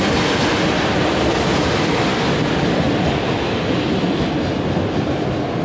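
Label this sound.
train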